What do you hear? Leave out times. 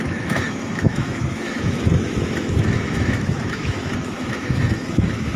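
Bicycle ridden uphill on a concrete road, with wind buffeting the microphone and the bike rattling.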